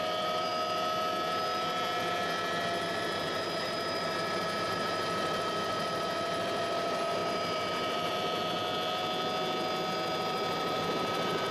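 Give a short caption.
Helicopter engine and rotor running, heard from inside the cabin: a steady, loud drone with a high whine.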